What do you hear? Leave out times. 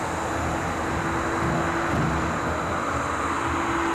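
Chevrolet Camaro approaching, its engine and tyres growing steadily louder.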